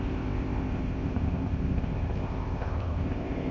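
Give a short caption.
Kawasaki Brute Force 750 ATV's V-twin engine, newly rebuilt, running as the quad drives and plows snow. The engine pitch rises and falls with the throttle.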